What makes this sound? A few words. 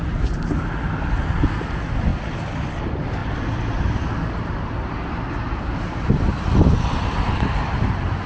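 traffic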